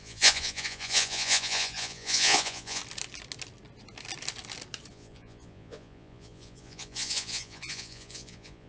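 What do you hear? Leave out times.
Foil trading-card pack wrappers being torn open and crinkled by hand, in several bouts of crackling and tearing with sharp snaps and short pauses between.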